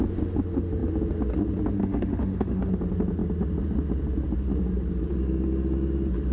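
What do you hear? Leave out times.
Big-bike motorcycle engine running while riding, its pitch rising and falling repeatedly as the bike speeds up and slows down.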